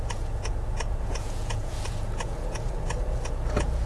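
Car turn-signal indicator clicking steadily, about three clicks a second, over the low hum of road and engine noise inside the cabin.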